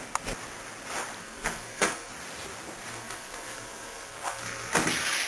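A steady hiss broken by a few short knocks and clicks, the most distinct about one and a half seconds in and another about four and a half seconds in.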